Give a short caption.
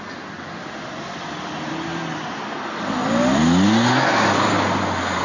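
Cars driving away one after another.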